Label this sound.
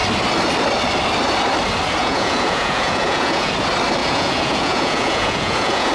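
freight train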